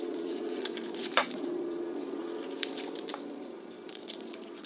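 Scissors cutting through folded paper: a few sharp, scattered snips, over a faint steady hum.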